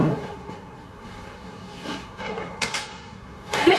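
Bubble wrap over a plastic chair being handled and sat on: a loud rustle and scrape at the start, then shorter crinkles about two and three seconds in.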